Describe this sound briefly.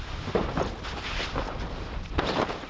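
Wind rumbling on the microphone, with irregular bursts of noise on top of it.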